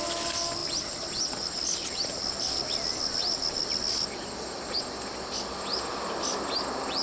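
Field insects calling: a steady high trill that stops about halfway through, with short high chirps repeating about twice a second, over a soft rustling of plants.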